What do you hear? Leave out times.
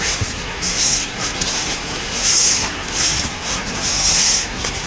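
Outdoor ambience picked up on a phone microphone while walking.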